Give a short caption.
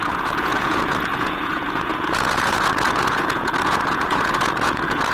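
Mountain bike rolling fast over a rough gravel and stone track: a steady loud rattle and tyre noise on the loose stones, peppered with small knocks from the bumps.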